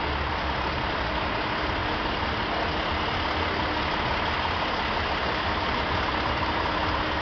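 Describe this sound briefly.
A large diesel truck engine idling steadily, a low rumble under an even wash of noise that does not change.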